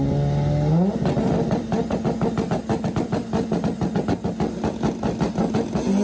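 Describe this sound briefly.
Turbocharged Honda Civic drag car's engine revving up in steps.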